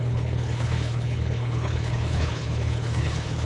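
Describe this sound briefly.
An engine idling steadily nearby, a deep, even hum with a low regular pulse that does not change pitch.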